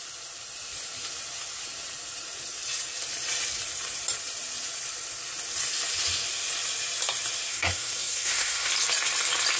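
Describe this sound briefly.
Beef cubes sizzling as they fry in hot olive oil in a stainless steel pot on high heat. The sizzle grows steadily louder as more pieces go in.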